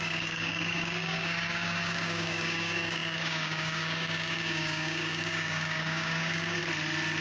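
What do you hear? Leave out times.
A steady low mechanical hum, like an engine running at a constant speed.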